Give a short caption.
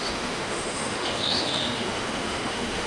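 Outdoor nature ambience.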